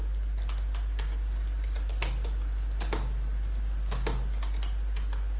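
Irregular light clicking of a computer keyboard and mouse, with three louder clicks about one and a half, two and a half and three and a half seconds in, over a steady low hum.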